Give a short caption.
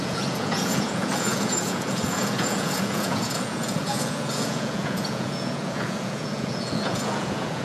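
Tracked excavators working a rubble pile: diesel engines running steadily under a continuous clatter of broken masonry and metal.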